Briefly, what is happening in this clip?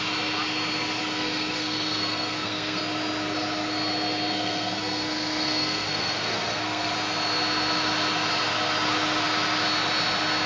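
Airbus A330 airliner's jet engines whining steadily at low taxi power as it rolls past, a mix of held tones over a rushing hiss.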